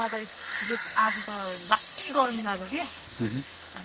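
Steady, high-pitched drone of insects, with a woman talking over it.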